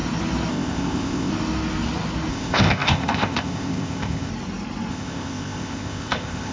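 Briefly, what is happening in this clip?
JCB backhoe loader's diesel engine running steadily under load as the backhoe arm digs and swings. A few short, sharp knocks from the bucket and arm come through it.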